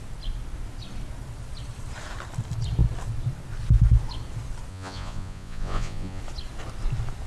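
Footsteps on a garden path and the rustle of plants brushed in passing, over a steady low rumble on the microphone, with the loudest thump about halfway through.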